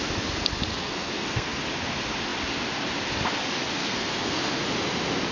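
Steady hiss of surf washing onto a sandy beach, an even wash of noise with no let-up.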